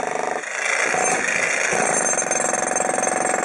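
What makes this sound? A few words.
jackhammer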